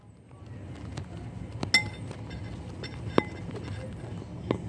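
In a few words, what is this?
dishes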